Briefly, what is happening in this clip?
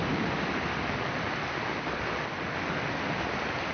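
Torrential rain pouring down in a dense, steady hiss.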